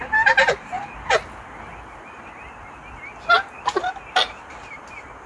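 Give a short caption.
Domestic fowl calling in short bursts.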